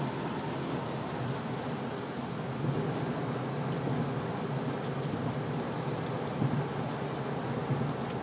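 Hail and heavy rain hitting a car's roof and windscreen, heard from inside the cabin. It makes a steady hiss, with a few sharper knocks about two and a half, six and a half and seven and a half seconds in.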